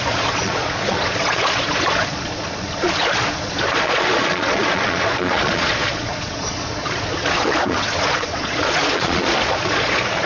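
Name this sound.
splashing water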